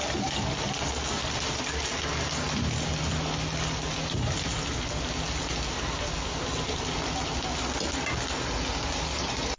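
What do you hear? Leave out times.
Syrniki (cottage-cheese pancakes) sizzling in oil in a non-stick frying pan: a quiet, steady frying crackle.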